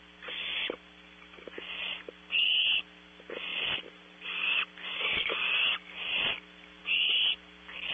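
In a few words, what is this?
barn owl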